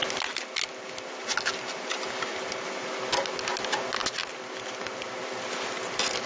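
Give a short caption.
Clear plastic clamshell packaging of an Intel Xeon processor clicking and crackling as it is handled and opened, in several short clusters of sharp clicks.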